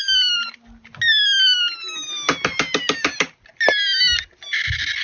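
Small toy blasters being fired in turn: several high-pitched tones that slide downward, one of them a long glide, a quick run of about eight sharp clicks in the middle, and a short hiss near the end.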